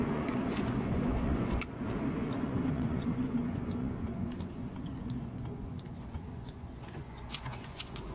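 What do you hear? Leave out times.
Cabin sound of a 1998 Honda Accord automatic being driven.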